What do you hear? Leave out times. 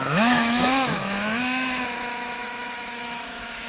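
Small nitro glow engine of a 1:8 Kyosho USA-1 RC monster truck running, idling at a steady high buzz and revving up and back down several times as the truck drives.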